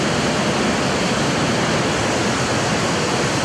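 Cotton gin machinery running, heard from inside the gin: a loud, steady, even din with no let-up.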